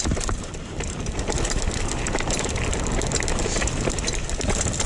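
Mountain bike rolling fast over a rough dirt trail: continuous wind buffeting on the microphone and a dense run of rattling clicks and knocks from the tyres and bike over the bumpy ground.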